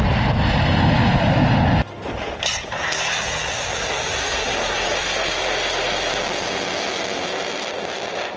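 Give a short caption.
Missile launch from a truck-mounted launcher.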